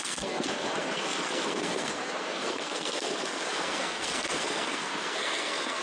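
Boots crunching through snow and dry twigs scraping and snapping as someone pushes through streambank brush, with scattered crackles over a steady rushing hiss of flowing stream water.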